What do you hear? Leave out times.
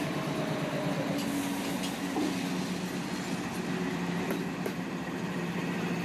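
Freight train passing close by on a bridge: steel wheels rumbling and clacking over the rail joints.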